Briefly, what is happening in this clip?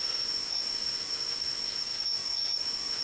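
Steady high-pitched electrical whine over a constant hiss.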